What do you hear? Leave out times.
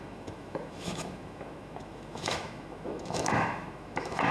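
Chef's knife dicing a peeled carrot on a wooden board: about eight separate, irregularly spaced knocks as the blade cuts through and strikes the board.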